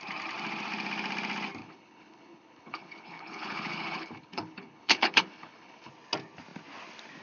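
Juki J-150 QVP sewing machine stitching a binding seam in two short runs of about a second and a half each, with a pause between them, followed by a few sharp clicks.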